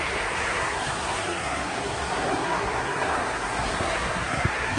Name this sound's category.
Sound effects > Vehicles